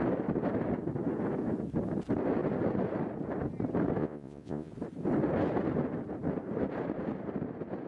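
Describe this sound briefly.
Mount Etna erupting.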